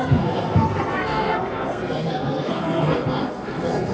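Several voices talking over one another, an unintelligible chatter with no single clear speaker.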